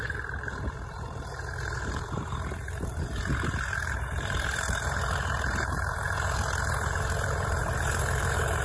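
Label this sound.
diesel train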